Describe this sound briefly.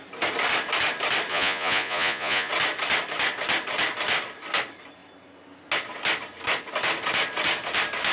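Motor-driven power hammer (tire hammer) forging hot leaf-spring steel held in tongs.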